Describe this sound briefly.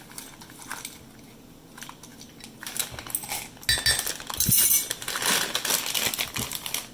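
Metal measuring spoon clinking and scraping against a ceramic ramekin as chocolate chips are scooped from a bag and tipped in.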